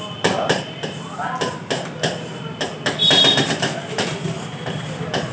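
Stylus tapping and scratching on the glass of an interactive touchscreen board as numbers are written: a run of irregular clicks over a low steady hum.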